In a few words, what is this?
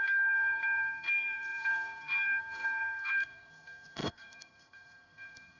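level crossing bell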